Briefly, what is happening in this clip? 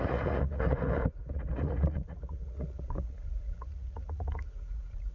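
Muffled underwater rumble and sloshing of water picked up by a GoPro held under water.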